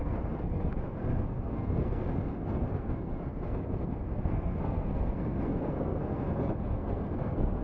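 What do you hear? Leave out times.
Storm-force wind buffeting the microphone, swelling and easing in gusts, over choppy lake waves washing onto a gravel shore.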